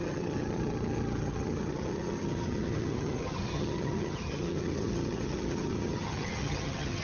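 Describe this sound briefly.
Go-kart engine running hard on track.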